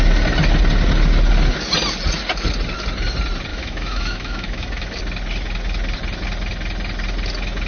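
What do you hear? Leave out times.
Delivery truck's engine running at low speed while the truck manoeuvres and turns around, heard from inside the cab as a steady low rumble.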